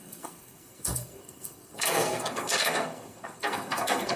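Gate rattling and scraping: one knock about a second in, then three or four rough bursts of rattling. It is the sound used to call the cats, which come when they hear it.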